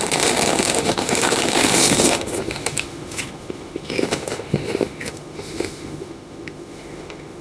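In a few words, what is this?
chip bag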